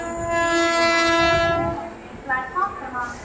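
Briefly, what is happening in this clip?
Train horn sounding two long, steady blasts.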